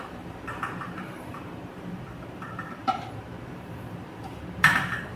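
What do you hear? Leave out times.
Dough being rolled out with a rolling pin on a round rolling board: three sharp knocks of pin and board.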